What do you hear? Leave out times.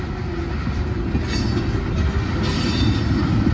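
A cut of railroad tank cars rolling slowly through a curve and crossing: steel wheel flanges squeal in short high tones and the wheels clatter over rail joints. Underneath runs the steady low rumble of a diesel locomotive.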